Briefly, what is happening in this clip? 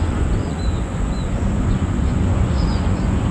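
Small birds chirping over and over in short, hooked high notes, over a low steady rumble and a faint steady high tone.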